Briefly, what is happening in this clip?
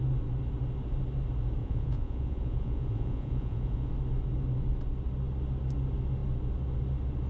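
Car driving at a steady cruise: an even, low rumble of engine and tyres on the road.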